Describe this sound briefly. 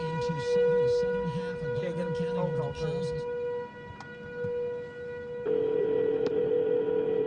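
A loud, steady siren-like tone holding one pitch.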